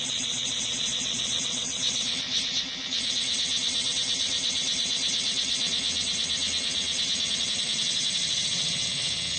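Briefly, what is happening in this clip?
Cicada calling.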